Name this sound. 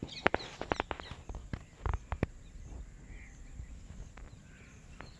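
bird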